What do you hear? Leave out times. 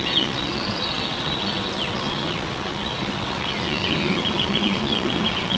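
A small stream rushing and splashing between boulders.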